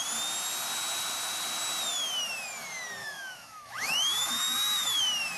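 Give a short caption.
Corded electric drill boring upward into the bus frame for receiver-hitch bracket holes.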